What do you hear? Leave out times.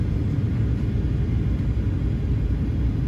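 Steady cabin roar of a Boeing 737-900ER in flight, heard from a window seat beside the wing: CFM56-7B jet engine and airflow noise, deep and even, with a faint steady whine above it.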